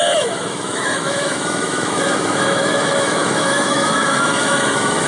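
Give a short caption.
Small motors of miniature old-time parade cars running as they drive past.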